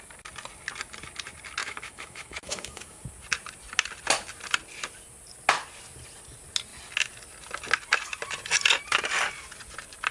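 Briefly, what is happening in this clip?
Irregular metallic clicks, taps and knocks of a screwdriver and small steel parts on a rusted M16 lower receiver being dismantled on concrete, with loose parts clattering as they are lifted off and set down.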